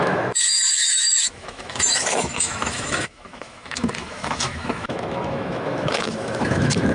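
A car tyre rolling slowly over small objects, crunching and cracking them, in a string of short clips that cut abruptly from one to the next. The loudest sharp cracks come about six and six and a half seconds in.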